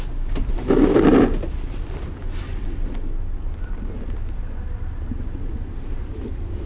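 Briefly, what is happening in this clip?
Footsteps across a travel trailer's floor with handheld camera-handling noise and a low steady rumble.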